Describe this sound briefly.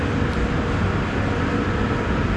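Steady background noise of running machinery: an even, constant rush with a faint steady tone through it.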